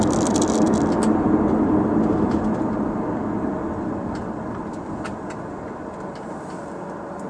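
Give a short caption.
Interior noise of a 2005 Audi A4 driving: steady road and engine noise.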